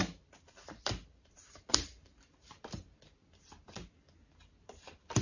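Tarot cards being dealt from the deck onto a wooden tabletop, each card landing with a short tap, about once a second.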